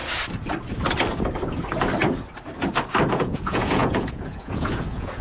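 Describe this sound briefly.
Wind buffeting the microphone and water slapping against the hull of a small aluminium boat, with many irregular knocks and slaps.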